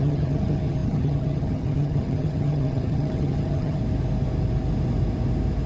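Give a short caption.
Steady road and engine noise of a car cruising on a highway, heard inside the cabin.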